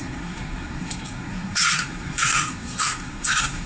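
Crispy pata (deep-fried pork knuckle) skin crunching as it is torn apart by hand and eaten: four or five short, sharp crackles in quick succession from about one and a half seconds in, over a faint steady background.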